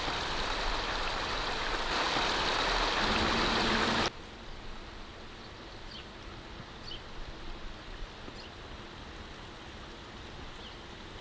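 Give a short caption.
Outdoor ambience in several edited stretches.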